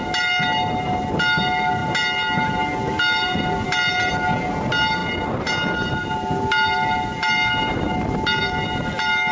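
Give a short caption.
Church bells ringing continuously, struck over and over in a steady rhythm, their several clanging tones sustaining between strikes.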